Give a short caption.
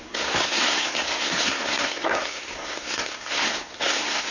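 Hands rustling and crinkling through a shipping box's packing material (foam packing peanuts, a plastic bag and the cardboard flaps), in irregular handling noise with a few sharp knocks.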